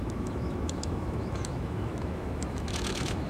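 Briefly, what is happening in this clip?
Boeing 757 jet engines heard faintly from a distance as the airliner comes in to land: a low steady rumble.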